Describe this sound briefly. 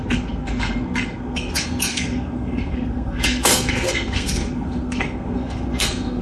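Parts of an SX-10 slingshot rifle being handled and fitted together: an irregular run of small clicks and knocks.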